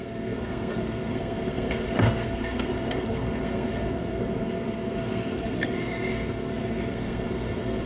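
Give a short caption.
Scraping banana bread batter from a mixing bowl into a metal loaf pan and spreading it, with scattered knocks and clicks of the utensils against the bowl and pan.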